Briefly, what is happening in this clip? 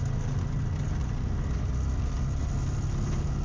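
Three-wheeled mototaxi's engine running steadily as it drives along a dirt road, heard from inside the cab, with road noise.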